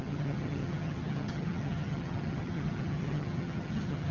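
Steady low mechanical hum of shop machinery, with a few faint light clicks as a plastic stencil sheet is handled and laid down.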